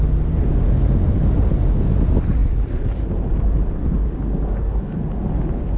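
Low, steady rumble of the Toyota FJ Cruiser on the move, heavily mixed with wind buffeting the microphone. A faint engine hum fades out about half a second in.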